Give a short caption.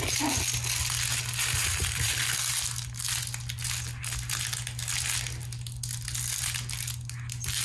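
A crinkly fabric tug toy rustling and crackling unevenly as a three-month-old Pomeranian puppy tugs and shakes it.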